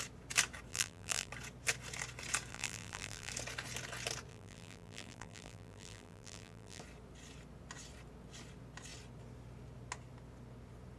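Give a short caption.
A small plastic spoon stirring and scraping chocolate cream candy mix in a plastic tray.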